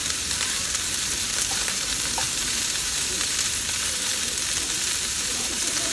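Sliced beef sizzling steadily on a hot grill pan over a portable gas burner, with a few light clicks of metal tongs as pieces are turned and added.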